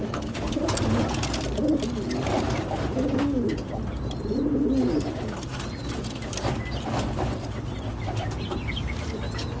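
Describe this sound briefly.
Domestic pigeons cooing repeatedly.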